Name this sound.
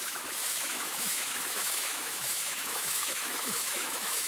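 water splashing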